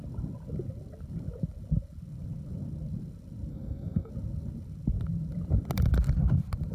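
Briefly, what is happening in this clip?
Water heard from underwater: a steady, muffled low rumble and sloshing as water moves around the submerged microphone.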